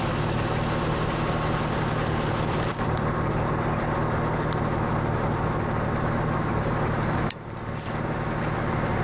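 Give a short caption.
Steady hum of road traffic from nearby streets.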